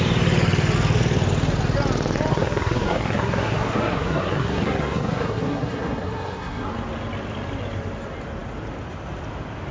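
Engine of a WWII military jeep driving slowly past at close range, loudest about half a second in and then fading as it moves away, with other convoy vehicles running behind it. Crowd chatter goes on throughout.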